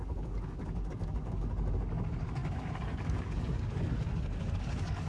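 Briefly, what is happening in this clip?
Automatic car wash tunnel heard from inside the car: water spray and spinning cloth brushes washing over the body.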